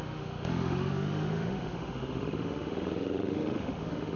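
Motorcycle engine pulling away and accelerating. Its pitch rises, drops at an upshift about two seconds in, then rises again through the next gear.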